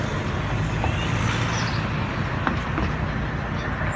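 Volvo XC90 D5's five-cylinder turbodiesel engine idling with a steady low hum.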